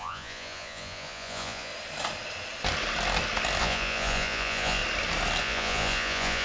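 Electric hand mixer switching on with a rising whine as its motor spins up, then running steadily with its beaters whisking a thin cream cheese and egg batter in a glass bowl; it gets louder about two and a half seconds in.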